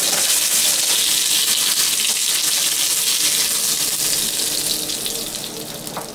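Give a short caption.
Red snapper fillet sizzling in hot oil in a nonstick frying pan, a steady hiss.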